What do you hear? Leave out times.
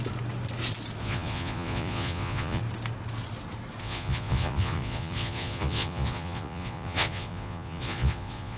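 Paper tape being handled and wrapped around a foam post by hand.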